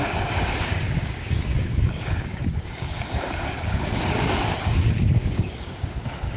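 Small waves washing in on a sandy beach, swelling and fading every second or two, with wind rumbling on the microphone.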